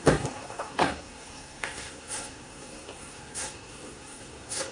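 A utensil knocks twice against a stainless steel cooking pot, then a plastic bag of sugar rustles a few times as sugar is poured into the pot.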